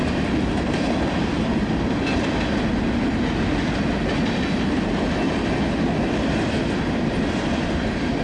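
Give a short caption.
Freight cars of a Union Pacific manifest train rolling steadily past a grade crossing.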